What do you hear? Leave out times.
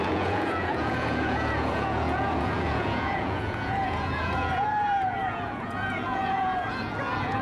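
Track-meet crowd cheering and shouting encouragement to runners in an 800 m race, many voices overlapping.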